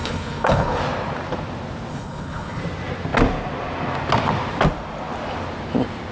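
Jeep Wrangler door being shut: a sharp thud under a second in, another loud thud near the middle, then a few lighter knocks.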